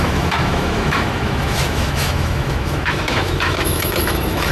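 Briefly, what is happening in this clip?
Street-food stall ambience: a steady low hum of street traffic with scattered sharp clicks, clinks and knocks of handling at the stall.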